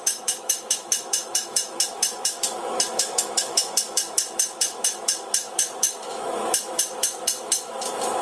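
Hand hammer striking hot steel on an anvil in fast, even blows, about five a second, with a couple of short pauses near the end. A steady rushing noise runs underneath.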